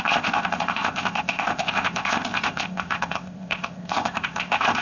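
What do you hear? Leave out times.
Fast typing on a Corsair K70 RGB Rapidfire mechanical keyboard with Cherry MX Speed Silver linear switches: a dense, continuous clatter of keystrokes, broken by a few brief pauses.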